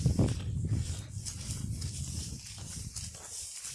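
Uneven low rumbling from a hiker walking uphill on a dry grassy trail close to the microphone, rising and falling about twice a second, over a steady high hiss.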